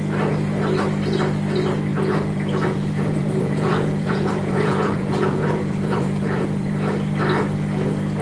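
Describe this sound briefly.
Steady low hum from aquarium equipment, with water bubbling in many small, irregular pops over it.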